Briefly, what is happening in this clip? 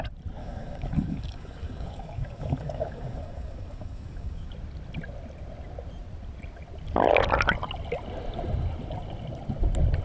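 Sea water splashing and sloshing against a waterproof action-camera housing while snorkeling at the surface.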